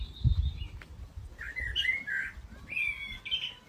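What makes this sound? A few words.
bird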